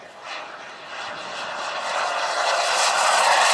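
Frank-Turbine 180 model jet turbine in a 1:3.5-scale BAE Hawk, its rushing jet noise growing steadily louder as the model closes in on a low pass, loudest near the end.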